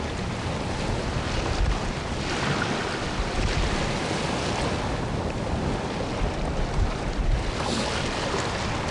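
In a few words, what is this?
sea waves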